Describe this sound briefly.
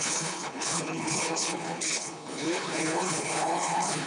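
Small two-stroke engines of several gas-powered 1/5-scale RC Baja cars racing, each revving up and down over the others as they throttle on and off around the track.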